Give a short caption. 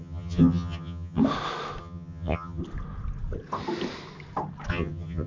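Small waves lapping and slapping against the hull of a small aluminium dinghy, in irregular short splashes and knocks.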